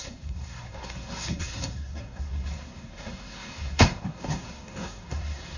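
Large cardboard shipping box being opened by hand: stiff flaps folding back and scraping, with a few sharp knocks, the loudest about three and a half seconds in, and handling of the kraft packing paper inside.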